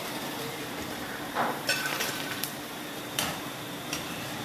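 Hot oil sizzling around frying pakoras, with a handful of light metal taps and clinks, most between about one and a half and three and a half seconds in, as a wire strainer lifts them out and knocks against the pan.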